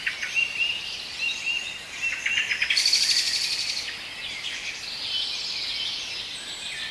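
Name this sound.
birds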